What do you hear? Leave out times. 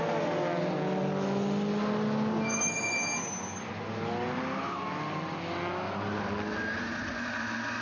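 Modified Renault 5 GT Turbo race car, its turbocharged 1.4 four-cylinder driven hard on track.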